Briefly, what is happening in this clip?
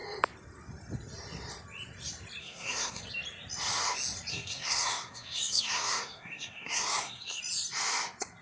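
A latex balloon being blown up by mouth.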